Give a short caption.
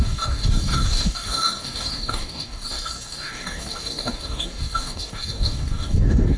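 A pair of bullocks pulling a loaded wooden cart on a dirt lane.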